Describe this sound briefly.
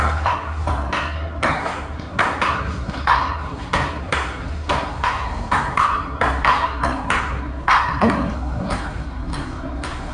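Table tennis rally.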